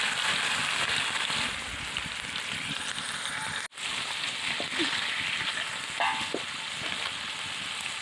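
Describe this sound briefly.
Small whole river fish frying in hot oil in a pan, a steady sizzle with small crackles.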